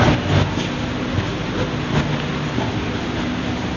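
A pen writing on paper, faint, with short strokes.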